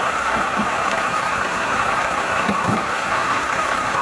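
Fire engines idling with a steady drone of diesel engines. Near the end, a vehicle's reversing beeper gives one long beep.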